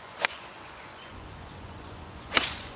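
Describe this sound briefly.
Golf club striking a golf ball on full swings.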